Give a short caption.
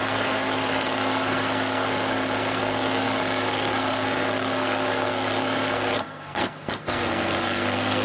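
Diesel engine of an eight-wheeled trial truck working under load as it crawls through mud. The sound cuts out briefly a few times.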